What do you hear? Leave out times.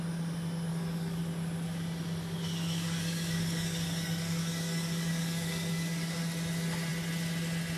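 CNC router running while cutting a fibreglass-skinned foam composite panel: a steady machine hum.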